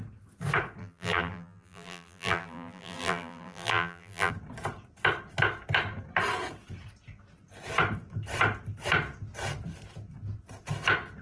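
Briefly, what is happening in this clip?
Knife chopping an onion on a wooden chopping board.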